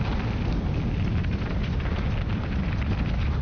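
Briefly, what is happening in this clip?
A mountain bike descending a dirt forest trail at speed, heard from a helmet camera. Wind buffets the microphone with a continuous deep rumble, while the tyres and the rattling bike give a stream of small knocks and clatters over the rough ground.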